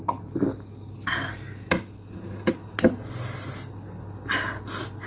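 Drinking from a glass mug: sips and swallows with a few short breathy exhales, and several sharp clicks and knocks from the mug being handled and set down, over a steady low hum.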